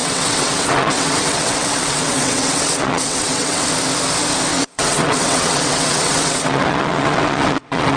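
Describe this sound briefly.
SATA paint spray gun hissing as compressed air atomizes paint onto the car body.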